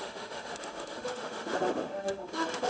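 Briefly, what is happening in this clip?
Spirit box sweeping through radio stations: a continuous choppy hiss of static broken by short clicks.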